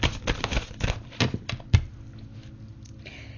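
A deck of oracle cards being shuffled by hand: a quick run of soft card clicks and slaps that stops a little over one and a half seconds in.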